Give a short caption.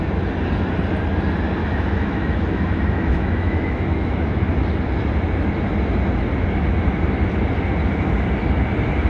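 Three-engine jet noise from a McDonnell Douglas MD-11F freighter heard across an airfield as it starts its takeoff roll.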